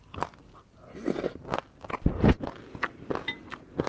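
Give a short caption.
Close-miked crunching and chewing of a mouthful of black and white sesame seeds mixed with passion fruit. It comes in spells of dense, crisp clicks with quieter pauses between, four or so times. A metal spoon now and then clinks against the glass bowl.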